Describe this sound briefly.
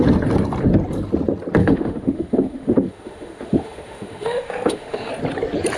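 Kayak paddle strokes splashing in the water, alternating side to side, with a few sharp knocks.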